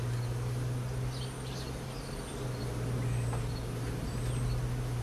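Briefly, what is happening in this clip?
Honey bees buzzing in and around an opened hive as frames are lifted out.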